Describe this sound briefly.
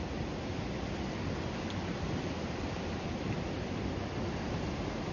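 Steady rushing of the river through the Gornerschlucht gorge, an even roar of white water.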